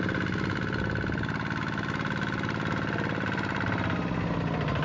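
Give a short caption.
Single-cylinder diesel engine of a two-wheel walking tractor running steadily under load as it pulls a loaded trailer through a muddy rice field.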